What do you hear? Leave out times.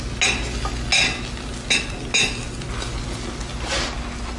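Metal cooking utensils clinking against a frying pan and plates while eggs are served.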